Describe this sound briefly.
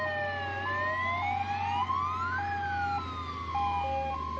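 Several fire-engine sirens sounding at once as a convoy of fire trucks passes: slow rising-and-falling wails, rapid yelps and a two-tone hi-lo alternation, over the rumble of the trucks' engines.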